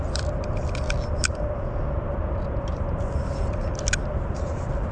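Electric trolling motor running with a steady low rumble and a faint even hum, with a few light clicks as a fishing reel is handled, the clearest about four seconds in.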